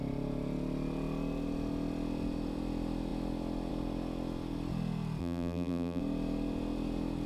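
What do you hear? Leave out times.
2023 Kawasaki Ninja motorcycle engine running under way, its pitch climbing as it accelerates, dropping back at each gear change and falling away as it slows several times, with wind rumble underneath.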